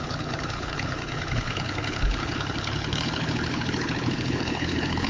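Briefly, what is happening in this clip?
Longtail boat engine running at low revs, its note stepping up a few times as the boat gets under way.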